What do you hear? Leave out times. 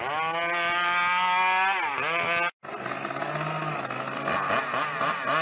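Petrol chainsaw cutting through the thick trunk of a fallen tree. Its pitch dips again and again as the chain loads up in the wood and climbs back as it frees, and it breaks off abruptly a couple of times.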